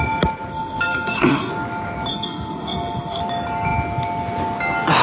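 Wind chimes ringing, several overlapping notes sounding and fading in turn. A single sharp knock about half a second in, and a rustle near the end, from the phone being handled.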